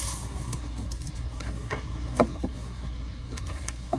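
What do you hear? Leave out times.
Click-lock floor tiles being slid and pressed into place by hand: scattered light clicks and taps as the edges meet and seat, with a couple of brief soft scrapes.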